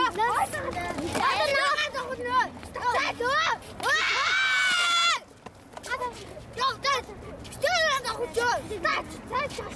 Ulan Bator, children in front of Genghis Khan, recorded by VJ Rhaps